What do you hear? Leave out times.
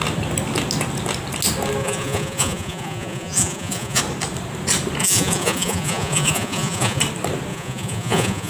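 Close-up eating sounds: a person chewing and crunching crab (kasag), with irregular sharp clicks and crackles as the shell is bitten and picked apart by hand.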